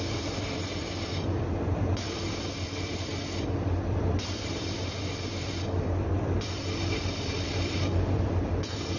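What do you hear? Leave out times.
Automatic fiber laser welder making ring welds in stainless steel pillow plate.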